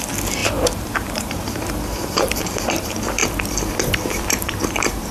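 Close-miked chewing of a mouthful of burger: soft, wet mouth clicks and smacks, sharper and more frequent from about two seconds in.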